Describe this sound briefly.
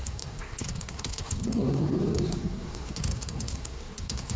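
Typing on a computer keyboard: a quick, irregular run of key clicks as a sentence is typed.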